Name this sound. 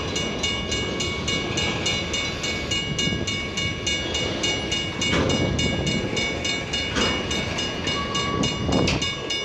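freight train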